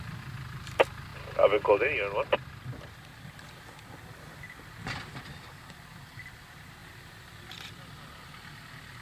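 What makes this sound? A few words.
two-way radio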